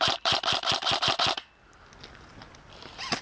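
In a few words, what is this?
airsoft rifle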